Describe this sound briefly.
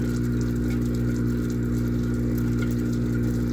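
Aquarium pump humming steadily in a low, even drone, with the faint fizz and tick of bubbles in the tank water.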